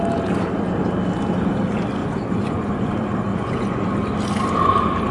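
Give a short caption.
Harbour waterside ambience: water lapping under a steady hum of distant ship and tug engines.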